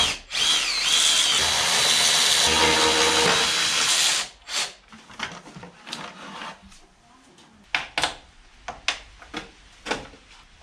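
Cordless power screwdriver running for about four seconds with a wavering whine, undoing the fasteners of the engine-bay trim, followed by a run of sharp plastic clicks and knocks as the engine cover and trim pieces are handled and lifted off.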